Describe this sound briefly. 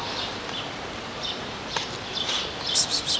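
Small birds chirping over a steady urban background, a run of short high notes repeating throughout.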